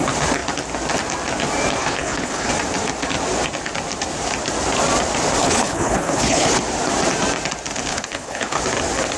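Set-piece ground fireworks burning as a cascading waterfall of sparks, giving a continuous hiss with dense, rapid crackling.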